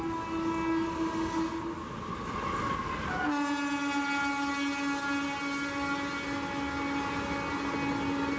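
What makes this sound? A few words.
train horn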